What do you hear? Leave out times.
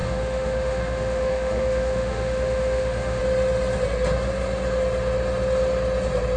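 Engine of a rail track-maintenance machine running as it travels along the flatcar deck, a steady low rumble.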